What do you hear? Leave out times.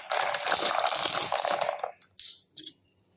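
Clam shells clicking and clattering against one another as a hand stirs and scoops a pile of wet clams in a tub.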